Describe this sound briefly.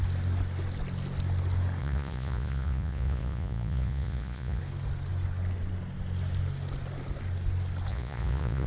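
Low, steady rumble of wind on the camera microphone, with the sea washing against the rock ledge.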